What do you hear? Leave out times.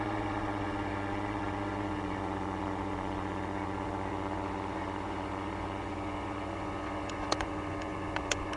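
Paramotor engine heard overhead, a steady droning hum that slowly fades as it moves away.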